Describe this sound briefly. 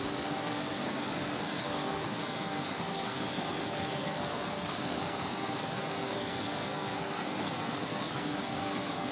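Waterfall cascading over rocks in a mountain stream: a steady, dense rush of falling water that does not let up.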